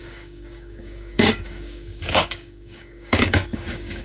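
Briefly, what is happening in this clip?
Kitchen knife cutting carrots into strips.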